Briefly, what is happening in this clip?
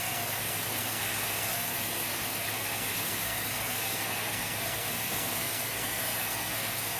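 Large sawmill band saw cutting lengthwise through a log, a steady rushing sawing noise over the machine's running hum.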